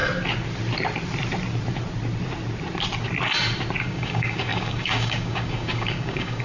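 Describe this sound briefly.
Close-miked chewing and mouth sounds of a man eating a mouthful of steak burrito: many small wet clicks and smacks.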